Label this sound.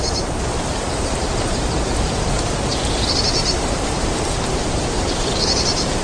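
bird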